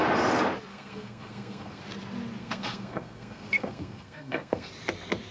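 Loud railway platform noise beside a train, cut off abruptly about half a second in. Then quiet room tone with short scratches and squeaks of a marker pen writing on a whiteboard.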